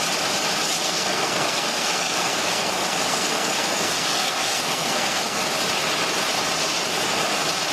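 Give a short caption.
Beech 1900D's Pratt & Whitney PT6A turboprop engines running steadily while the aircraft stands still, an even turbine hiss and whine with no rise or fall.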